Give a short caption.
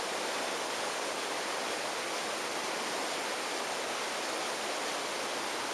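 Steady, even rushing of running water with no breaks or rhythm.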